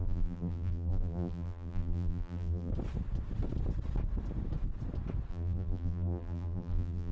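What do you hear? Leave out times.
Wind buffeting the camera microphone on the open deck of a moving river cruise boat.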